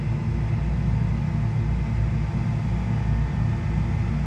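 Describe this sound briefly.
Gas-powered leaf blowers, a stand-on wheeled blower and backpack blowers, running steadily: a continuous engine drone under the rush of blown air.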